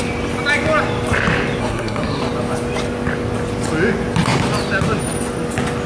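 Basketball bouncing on an outdoor hard court in a pickup game, a few scattered thuds with a quick run of bounces near the end, with players' short calls in between.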